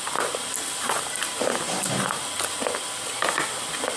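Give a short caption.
Close-miked mouth sounds of someone chewing noodles: irregular wet smacks and clicks of lips and tongue.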